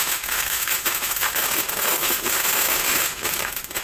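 Clear plastic bag of diamond-painting drill packets crinkling as hands handle and open it, an irregular run of crackles that is loudest in the middle.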